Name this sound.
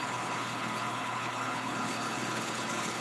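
milling machine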